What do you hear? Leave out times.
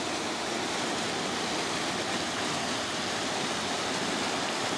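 Mountain stream rushing down a steep stone-lined channel: a steady, even rush of water.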